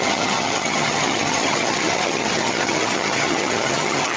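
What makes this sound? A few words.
river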